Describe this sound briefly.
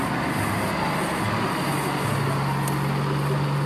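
A train of plastic toy dump trucks rolling over dry grass and straw, a steady rolling rustle.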